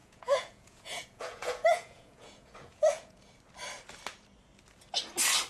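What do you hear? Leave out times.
A person sneezing over and over.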